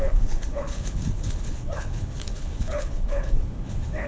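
A hunting hound giving voice on the chase: about six short barks at uneven intervals, the hound's cry while it runs the quarry's trail. Under the barks are a steady low rumble and the rustle of brush.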